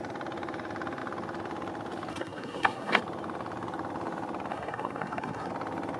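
Steady drone of a boat engine running, slowly growing a little louder, with two short sharp knocks about a third of a second apart some two and a half seconds in.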